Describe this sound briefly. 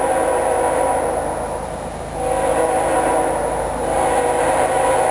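Two CSX diesel freight locomotives passing: the horn sounds two long blasts.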